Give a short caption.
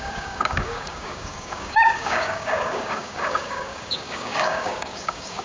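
Kuvasz dogs play-fighting, giving short, sharp yips and barks in scattered clusters.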